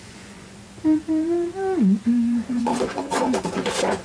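A woman humming a short tune with her mouth closed, starting about a second in: a few held notes that step up, then drop low and hold. Near the end come a run of clicks and rustles.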